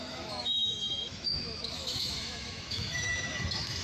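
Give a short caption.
Sounds of a basketball game in a large gym: the ball dribbling on the court, short high sneaker squeaks, and spectators' voices and shouts.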